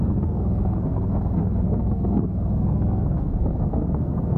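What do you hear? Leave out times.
Harley-Davidson Road Glide Limited V-twin running steadily at a cruise of about 28 mph, with wind rushing over the microphone.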